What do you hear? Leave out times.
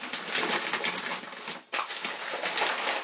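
Plastic bags of soil being handled and crinkled as they are cut open.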